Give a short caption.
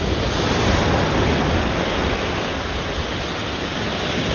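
Sea waves washing onto a sandy beach: a steady rush of surf that swells a little and eases.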